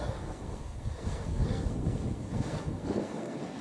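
Wind buffeting the microphone, an uneven low rumble that rises and falls.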